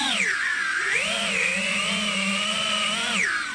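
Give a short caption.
FPV quadcopter's iFlight 2207 2450kv brushless motors whining, the pitch swooping up and down with each throttle change.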